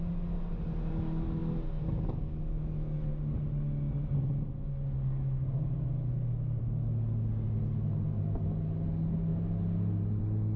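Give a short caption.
Car engine note, heard from inside a car's cabin, rising and falling again and again as the driver accelerates, lifts and changes gear on a twisty climb.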